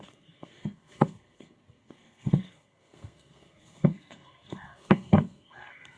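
Hands kneading nankhatai dough in a glass bowl: irregular dull thumps and knocks as the dough is pressed down and the bowl shifts, about seven in all, the loudest two close together a little after halfway.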